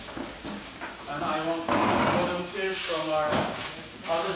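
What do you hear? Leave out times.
Wooden classroom chairs being shifted on the floor.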